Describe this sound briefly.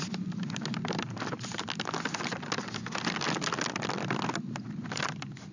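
Brown paper bag crinkling and crackling as its top is folded and rolled closed by hand.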